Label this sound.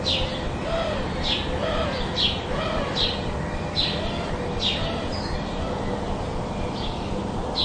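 animal chirp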